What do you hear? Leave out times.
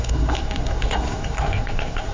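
Typing on a computer keyboard.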